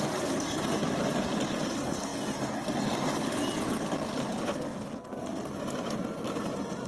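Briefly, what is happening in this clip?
Hard plastic wheels of a push-along toddler ride-on car rolling and grinding on a rough concrete driveway as the car is pushed and swung around. The rumble is steady.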